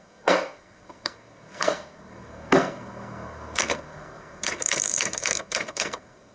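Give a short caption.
Angle grinder with a sanding disc running against wood, its motor whine wavering in pitch as it bites into the block.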